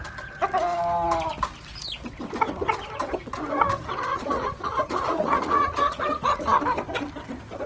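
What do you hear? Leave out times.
Aseel chickens clucking and calling on and off.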